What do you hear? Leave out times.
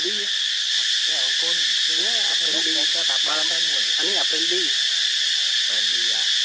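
Steady, high-pitched drone of insects in the trees, unbroken and even throughout.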